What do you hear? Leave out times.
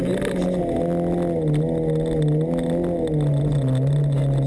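Honda Civic rally car's B16B 1.6-litre VTEC inline-four heard from the cabin, running hard under load.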